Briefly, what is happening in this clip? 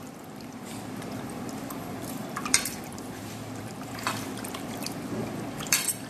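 Hands swishing cut fish pieces around in a metal bowl of water, with a few sharper splashes.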